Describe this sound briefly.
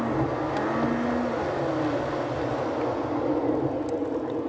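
Inside a car: steady engine and road noise, with the engine's pitch rising and dropping back several times as it accelerates and shifts up through the gears.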